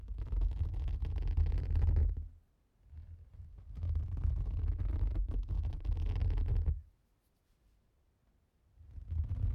Sound effects > Objects / House appliances
Fingernails on side of matterss 3x then 3x different direction
The mattress fabric has a bit of texture, the first 3 scrapes were done against the texture grooves and produce a louder more aggressive sound. The next 3 scrapes were done in the direction of the grooves and resulted in a smoother sound. You can also hear an artifact: Especially at the end of scrape #1, in scrape #3, scrape #4 and scrape #6 there is a bit of resonance that comes from the recorder. I used my Zoom H1, and that resonance is the same that appears on recorder handling noise, if I am holing the recorder in my and. This happened because the recorder was physically on top of the mattress and thus was able to 'couple' with this object. The vibrations on the mattress made the recorder plastic case resonate. I did not realize that at the time, and I decided to keep the recording nonetheless (as a happy accident).
rubbing, mattress, friction, scrapping, Dare2025-08, fingernails